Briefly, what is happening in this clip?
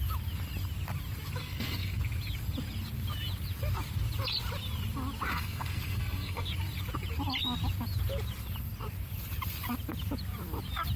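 A flock of chickens clucking in short scattered calls while foraging.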